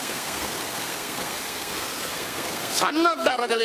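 A steady, even hiss of noise lasting about three seconds, starting and stopping abruptly.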